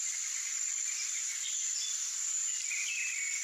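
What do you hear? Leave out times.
Forest ambience.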